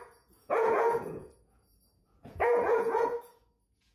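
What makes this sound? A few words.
dog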